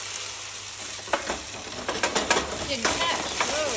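Brandy sizzling in a hot frying pan of onions and mushrooms over a gas flame. About a second in the sizzle grows louder, with clattering as the pan is worked to set the brandy alight for a flambé.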